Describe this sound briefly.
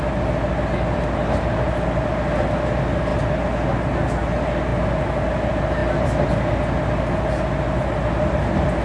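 Steady drone of a MAN shuttle bus's engine and tyres, heard from inside the cabin while it cruises, with a constant hum in the upper midrange.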